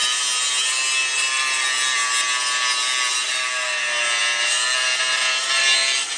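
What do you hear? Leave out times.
Angle grinder with an abrasive disc grinding down the weld bead on a steel truck rear axle housing.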